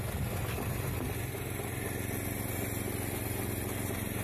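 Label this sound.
rice transplanter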